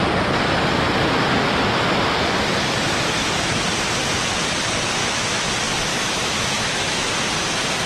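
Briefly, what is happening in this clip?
Waterfall pouring over rock, heard from inside the falling water and spray: a loud, steady rush.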